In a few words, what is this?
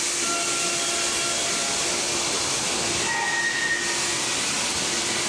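subway train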